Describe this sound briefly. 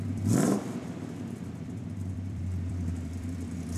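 1967 Dodge Charger V8 heard at the tailpipe of its true-dual 2.5-inch stainless steel exhaust with Magnaflow mufflers.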